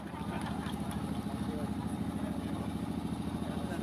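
An engine idling steadily, a low hum with a rapid, even pulse.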